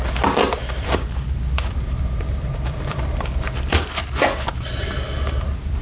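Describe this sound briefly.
Scissors cutting and tearing the packing tape on a cardboard shipping box: irregular sharp snips and rips scattered throughout.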